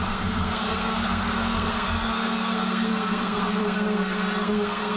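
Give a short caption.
A Makita random orbital sander runs on plywood with a steady motor hum.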